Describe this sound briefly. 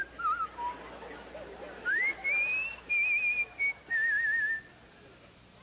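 A person whistling a tune: single clear notes with warbling trills and quick upward slides, broken by short gaps.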